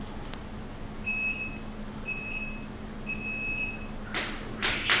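Gym timer sounding a countdown of three beeps about a second apart. Near the end a jump rope starts slapping the floor in quick strokes, about four a second.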